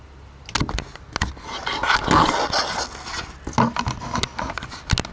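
Close-up knocks, scrapes and rustles of a dog scrambling about against the webcam and desk, with the loudest bump about two seconds in.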